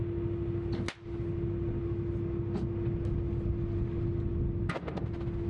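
A vessel's engine running steadily: a low rumble with a constant droning tone. A sharp click sounds about a second in, and another near five seconds.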